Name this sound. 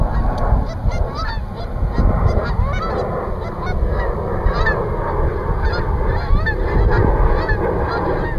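goose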